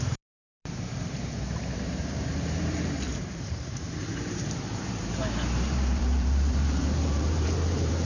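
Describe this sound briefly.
Road traffic and people talking in the background.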